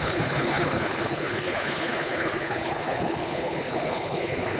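Handheld blowtorch flame hissing steadily as it is held on a tray of apple-wood smoking chips to light them.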